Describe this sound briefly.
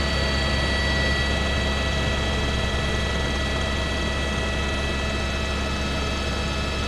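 Helicopter in flight heard from inside the cabin: a steady deep rotor drone with a steady high whine over it, unchanging as the helicopter banks.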